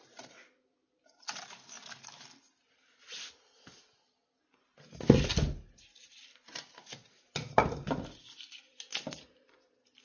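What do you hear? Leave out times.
Split firewood and kindling being loaded by hand into a wood stove's steel firebox: wood knocking and scraping against wood and the stove, with dry rustling. It comes in several irregular bursts.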